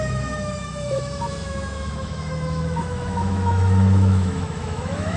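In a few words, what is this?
siren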